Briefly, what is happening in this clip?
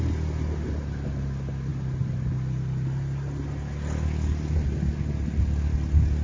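Small off-road vehicle engine running steadily while driving over rough dirt trail, its pitch shifting a few times as speed changes, with occasional thumps from bumps in the ground.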